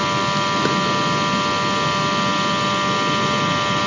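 Steady hum of a small electric motor with a whine of several tones over it, cutting in suddenly at the start.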